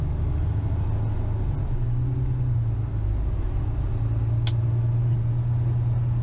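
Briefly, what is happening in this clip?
Western Star dump truck's diesel engine running, a low drone heard from inside the cab as the truck drives slowly, its pitch shifting up and down a little several times.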